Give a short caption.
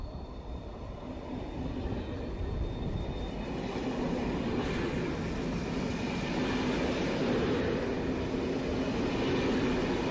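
An SNCF push-pull train of Corail passenger coaches rolls slowly past along the platform with a steady rumble of wheels on rail and a faint high squeal.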